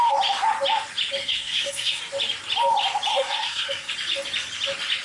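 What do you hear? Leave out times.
Birds and insects calling.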